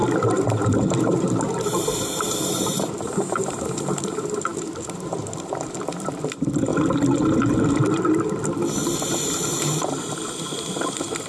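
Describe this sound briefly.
Scuba diver breathing through a regulator, four slow breath cycles.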